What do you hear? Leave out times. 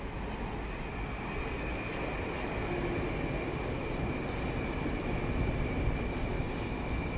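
81-765.2 metro train pulling into the station and rolling to a stop.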